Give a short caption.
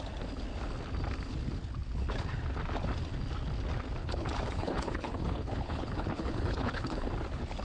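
Mountain bike descending a forest dirt trail: wind buffeting the helmet camera's microphone over tyre roar and rattling knocks from the bike over roots and stones.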